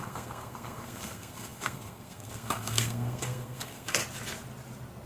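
Yellow rubber gloves being pulled on and worked over the hands: a few faint, short rubbery rustles and small snaps over a faint low hum.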